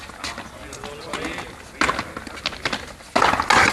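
Frontenis rally: sharp cracks of the rubber ball off the racquet and the frontón wall, one about halfway through and a quick cluster of louder ones near the end, with faint voices in between.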